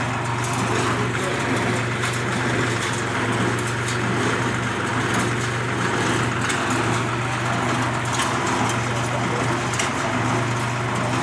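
Tractor engine idling steadily, with a low, even hum and no baler knocking, while voices talk faintly alongside.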